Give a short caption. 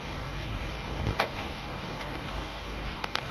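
Steady hiss of rain in a thunderstorm, with a few scattered sharp ticks.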